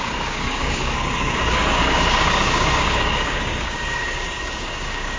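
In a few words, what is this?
truck engine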